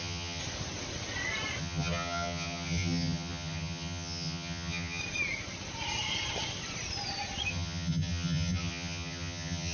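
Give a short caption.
Small birds calling.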